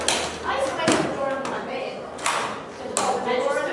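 Four sharp knocks spread over a few seconds, with indistinct voices between them.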